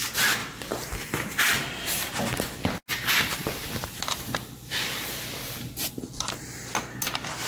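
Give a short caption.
Wrench turning a nut on a motorcycle carburetor mount: faint scattered clicks, taps and scraping of metal on metal as the nut is worked, with a few sharper knocks.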